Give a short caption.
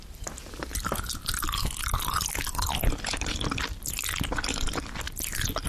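Close-miked chewing of olbangae-muk, a Korean water-chestnut starch jelly: wet, clicking, squishy mouth sounds of a chewy jelly, what the uploader calls a chewy pudding sound.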